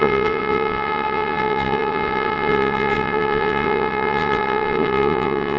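Civil defense siren sounding one long steady tone, then winding down with its pitch falling from about four and a half seconds in.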